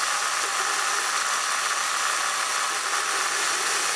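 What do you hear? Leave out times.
Vevor 7x14 mini metal lathe switched on: the spindle motor and drive start suddenly and run steadily at about 1200 rpm with an even whirring hiss.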